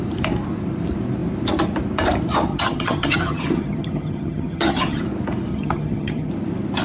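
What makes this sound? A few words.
stirring spatula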